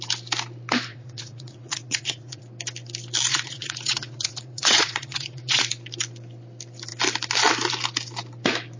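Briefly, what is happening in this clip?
Foil-wrapped Panini Contenders football card packs being torn open and crinkled by hand, in a string of irregular crackling bursts.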